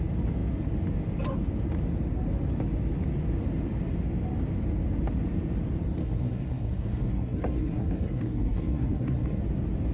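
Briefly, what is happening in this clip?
Airliner cabin noise heard from a window seat.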